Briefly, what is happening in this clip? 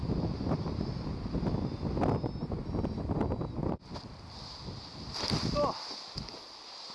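Loud wind rushing and buffeting over the camera microphone of a paraglider in flight, cut off abruptly a few times.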